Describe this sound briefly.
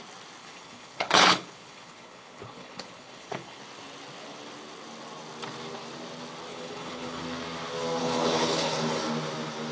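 Meat sizzling on a large steel tantuni pan, with sharp knocks and clicks of work at the pan.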